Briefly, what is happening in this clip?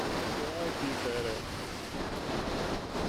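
Heavy ocean surf breaking and washing up the beach in a continuous loud rush.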